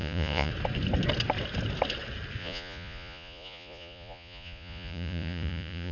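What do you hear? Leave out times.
Mountain bike descending a rocky dirt trail: wind rushing over the microphone and tyres rumbling over dirt, with frequent sharp clicks and rattles from the bike jolting over bumps and rocks.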